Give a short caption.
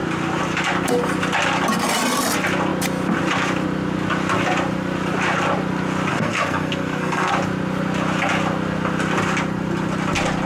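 Small steel trowel scraping and patting wet mortar around a stone, with many short scrapes and light clinks as the blade strikes the stone, over a steady low hum.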